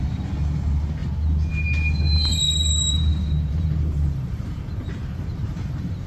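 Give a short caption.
Freight train of tank cars rolling slowly past during switching: a low rumble of wheels on rail.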